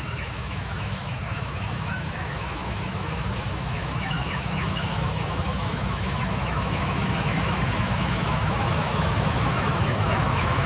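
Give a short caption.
Steady, high-pitched drone of an insect chorus in the forest, unbroken throughout, with a low rumble underneath.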